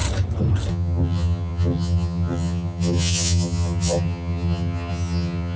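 Mouth chewing a whole dahi golgappa: the crisp puri shell crunches and the yogurt filling squelches in an irregular run of crackles and clicks, with one louder crackle about three seconds in. A steady low hum runs underneath.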